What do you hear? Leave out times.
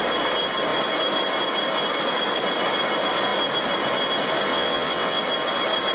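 Metal lathe running under power, taking a fine skim cut along a steel pipe: steady machine noise with a high, steady whine.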